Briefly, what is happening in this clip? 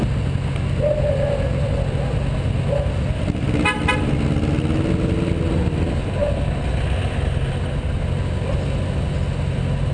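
Motorcycle engine running steadily at low speed in slow town traffic, heard from the bike's onboard camera.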